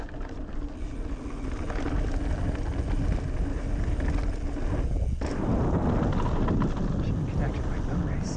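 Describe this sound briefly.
Mountain bike riding down a rough, rocky dirt trail, picked up by a rider-mounted camera: a steady noisy rush of tyre and trail rattle with a constant hum that drops out briefly several times.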